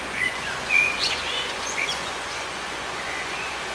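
A small bird gives a few short chirps and whistles in the first two seconds, the loudest about a second in, over a faint steady outdoor hiss.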